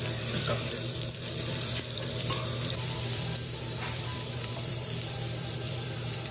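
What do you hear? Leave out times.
Thick-cut pork belly sizzling on a tabletop Korean barbecue grill, an even hiss over a steady low hum, with a few light clicks as the pieces are turned with metal tongs.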